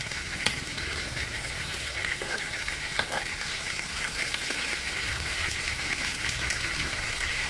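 Milkfish (bangus) steaks frying in hot oil in a pan: a steady sizzle and crackle, with a few light clicks.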